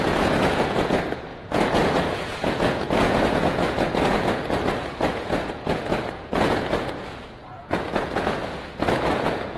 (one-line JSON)
{"title": "Jianggong Rd., 大甲區大甲里 - Walking on the road", "date": "2017-03-24 15:10:00", "description": "Temple fair market, Fireworks and firecrackers", "latitude": "24.35", "longitude": "120.62", "altitude": "61", "timezone": "Asia/Taipei"}